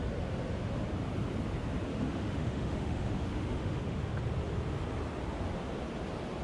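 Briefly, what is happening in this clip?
Ocean surf washing steadily against the cliffs below, with wind buffeting the microphone in a low, uneven rumble.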